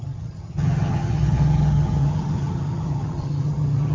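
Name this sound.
vehicle engine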